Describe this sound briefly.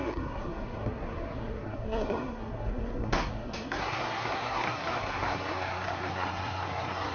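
JR Hokkaido KiHa 54 single-car diesel railcar. First it clatters along the track, heard from inside the cab.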